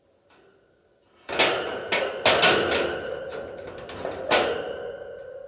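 Wire-mesh metal cage being knocked and rattled: a burst of clattering with several sharp metallic knocks starting about a second in, the metal ringing on and fading after the last knock near the end.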